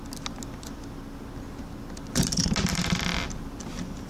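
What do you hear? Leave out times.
Small plastic Lego pieces clicking and clattering as a flick-missile launcher is handled. Light scattered clicks.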